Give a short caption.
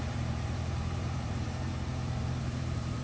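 JCB 3DX backhoe loader's four-cylinder diesel engine running steadily while the machine handles a load of hollow concrete blocks in a gripper attachment.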